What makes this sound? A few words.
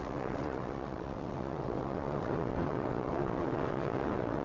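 rocket launch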